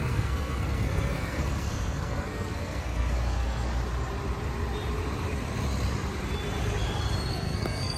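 Street traffic: passing vehicles make a steady rumble, heavier for a moment in the middle, with a high thin squeal setting in near the end.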